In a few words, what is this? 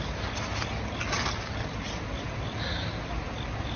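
insects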